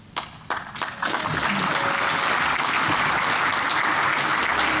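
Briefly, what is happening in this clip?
Audience applauding.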